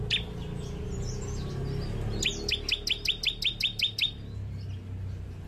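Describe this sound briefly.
Bar-winged prinia (ciblek) singing.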